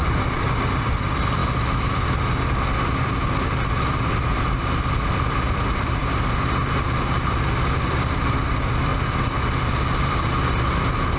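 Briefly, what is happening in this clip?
WACO YMF-5 biplane's Jacobs seven-cylinder radial engine and propeller running steadily in cruise flight, with an even, unchanging drone.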